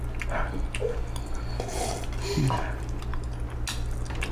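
Mouth sounds of someone sipping milk and smacking her lips to cool the burn of very spicy noodles, with a brief low vocal sound partway through and two sharp clicks near the end.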